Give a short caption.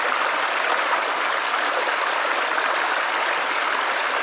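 Small forest stream flowing over rocks and little cascades, a steady, even rush of splashing water.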